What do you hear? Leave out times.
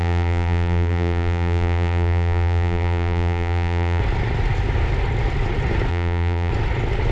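Wind buffeting the microphone and tyre noise of a bicycle rolling on a tarmac road, a steady rushing rumble.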